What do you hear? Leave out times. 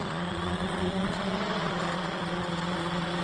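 DJI Phantom quadcopter's electric motors and propellers whirring, heard from the drone's own camera, the pitch wavering up and down as the throttle changes while it descends to land.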